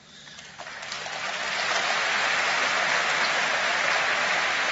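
Large audience applauding in a hall. The clapping starts thin about a second in, swells over the next second and then holds steady.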